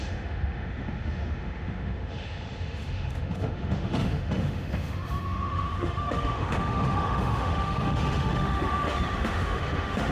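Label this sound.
train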